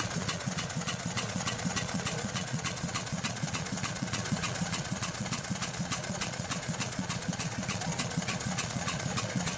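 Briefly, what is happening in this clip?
The 16 hp gasoline engine of a 1907 Waterous horse-drawn fire engine running steadily, with a rapid even beat, while it drives the pump under load, throwing a hose stream of water.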